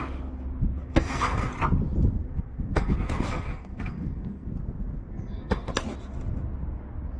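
Snap-lock punch crimping tabs into the cut edge of a vinyl siding panel: a series of sharp clicks spread over several seconds, with rustling as the vinyl panel is handled.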